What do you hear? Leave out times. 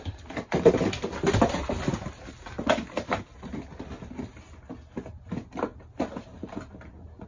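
Puppy playing on a laminate floor.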